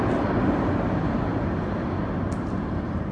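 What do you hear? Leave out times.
New York City subway train passing through the station without stopping.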